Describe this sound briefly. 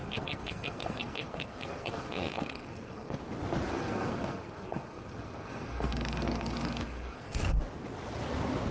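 A gull calling: a run of about ten falling, honking calls.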